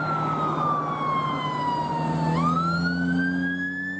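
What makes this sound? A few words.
fire engine siren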